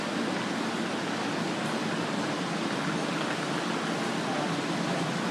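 Steady rushing hum of an R160 subway train standing at the platform with its doors open, with faint voices in the background.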